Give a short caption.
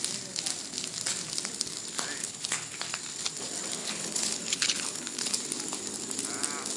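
Crackling, rustling handling noise on a handheld phone microphone over faint outdoor background sound, with a steady thin high hiss.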